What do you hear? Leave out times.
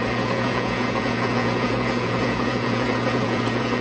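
Metal lathe running under power as a tool turns a light taper on an aluminum workpiece.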